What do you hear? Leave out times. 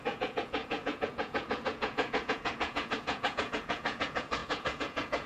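Steam locomotive working a train.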